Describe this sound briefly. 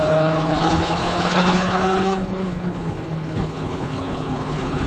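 Race car engine heard from inside the stripped, caged cabin, running hard under racing load.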